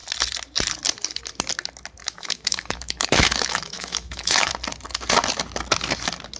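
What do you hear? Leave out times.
Foil wrappers of football card packs crinkling and tearing as they are ripped open and handled, a run of sharp crackles with a few louder snaps.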